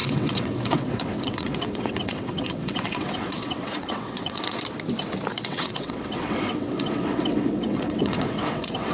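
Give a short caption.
Handling noise: scattered clicks, scrapes and crackles of something rubbing against the recording device.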